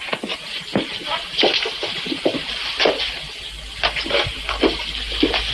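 Slow footsteps of a man's hard-soled shoes on a hard floor, short irregular steps about two a second, over a steady hiss.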